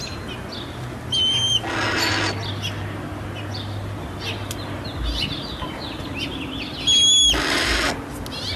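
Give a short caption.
Red-tailed hawk screeching.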